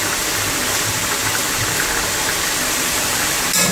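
Steady low hiss of kefta cooking in a steel pot and rice boiling on a gas stove. Near the end, two sharp clinks close together from a metal spoon knocked against the pot.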